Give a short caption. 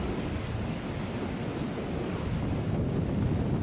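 Twin-engine jet airliner on final approach, its engine noise growing slowly louder as it nears, mixed with heavy wind buffeting on the microphone from strong typhoon gusts.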